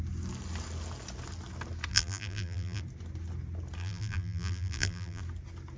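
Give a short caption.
Plastic connectors and cables being handled and pushed into the back of an aftermarket car stereo head unit: light rustling and small clicks, with three sharper clicks, over a low steady hum.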